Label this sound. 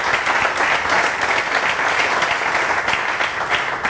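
audience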